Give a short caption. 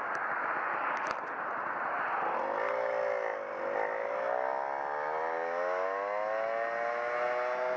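Honda PA50II Hobbit moped's small two-stroke single-cylinder engine pulling away.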